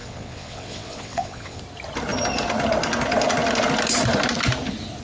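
Small single-cylinder diesel irrigation pump engine turned over by hand for about two and a half seconds, a rapid mechanical clatter that starts about one and a half seconds in and dies away without the engine catching.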